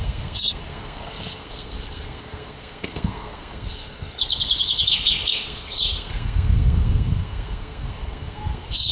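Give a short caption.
Small songbirds singing.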